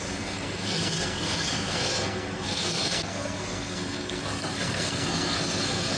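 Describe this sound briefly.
Large wood lathe spinning a big log while a long hand-held turning tool cuts into the wood.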